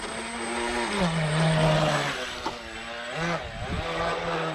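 Electric motor and propeller of a homemade RC V-hull speedboat running at speed across the water, a steady whine that steps down in pitch about a second in, breaks off briefly past the middle, then comes back steady.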